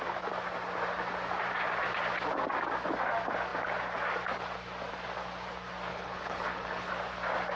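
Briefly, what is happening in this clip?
Horses' hoofbeats, irregular knocks and clatter, over the steady hum and hiss of an old film soundtrack.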